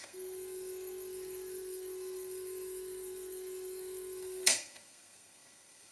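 Technics RS-B100 cassette deck's built-in calibration oscillator. A steady 400 Hz test tone breaks off with a click; after a brief gap the 400 Hz tone returns together with a high 12.5 kHz tone. Both stop with another click about four and a half seconds in. These are the deck's test tones for record-level calibration and bias adjustment.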